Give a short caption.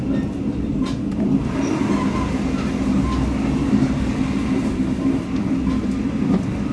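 Steady running noise of a moving sleeper train heard from inside the carriage: a continuous low rumble of wheels on rails.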